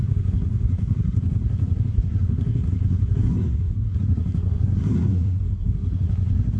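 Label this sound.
motorcycle exhaust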